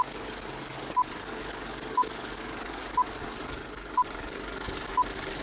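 Film-leader countdown beeps: six short identical beeps at one pitch, one each second, over the steady clattering whirr of a film projector running.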